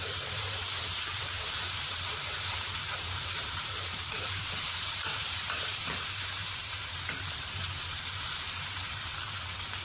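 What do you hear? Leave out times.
Prawns, onion and sambal paste sizzling in hot oil in a wok, stirred with a wooden spatula that scrapes and knocks against the pan.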